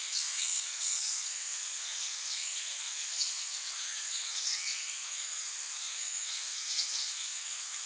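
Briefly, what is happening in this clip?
Insects trilling steadily.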